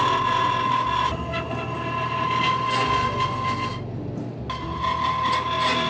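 Vertical bandsaw cutting through thick aluminium plate: a steady whine from the blade in the cut, with a short break about three and a half seconds in.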